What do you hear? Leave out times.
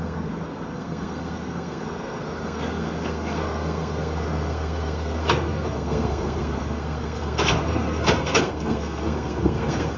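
Tata Hitachi 200 hydraulic excavator's diesel engine running steadily while its bucket digs into rock and soil.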